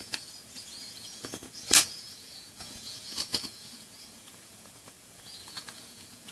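Small plastic clicks and one sharp snap about two seconds in as a screwdriver pries apart the plastic casing of a Suzuki smart-key remote.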